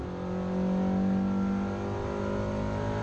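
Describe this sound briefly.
Toyota MR2 race car's engine at racing speed, heard from inside the cabin. Its pitch climbs and falls repeatedly, with short breaks at the gear changes.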